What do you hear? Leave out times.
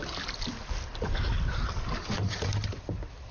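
Water slapping against the hull of a small fibreglass boat, with wind on the microphone and a run of splashes and knocks as a red sea bream is scooped up in a landing net and brought aboard onto the deck.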